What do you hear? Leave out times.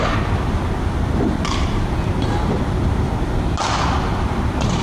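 Badminton rackets striking a shuttlecock in a rally.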